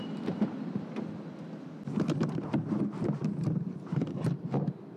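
Handling noise as a camera is stowed inside a car: muffled rustling with many small bumps and clicks against the car door and interior, busiest in the second half. A short high tone sounds right at the start.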